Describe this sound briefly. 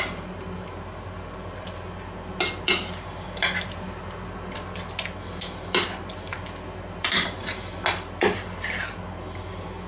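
Metal spoon clinking and scraping in a small stainless steel bowl while a pork steak is coated with garlic cream. It makes irregular sharp clicks with short pauses between.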